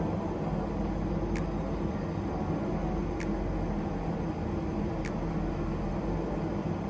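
Steady mechanical drone of machinery running on an airport ramp, with a faint tick about every two seconds.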